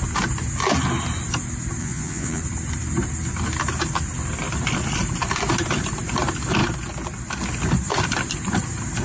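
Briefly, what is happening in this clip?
Steady high-pitched insect buzz, crickets.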